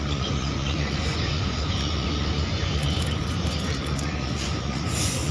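Steady low drone of a large passenger ship's engine machinery, heard from its open deck.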